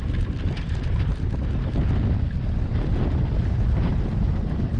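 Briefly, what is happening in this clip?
Wind buffeting a handlebar-mounted action camera's microphone on a moving bicycle, with the tyres running over brick paving: a steady low rumble.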